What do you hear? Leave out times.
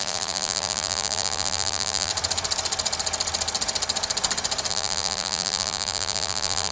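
Super 8 film projector running.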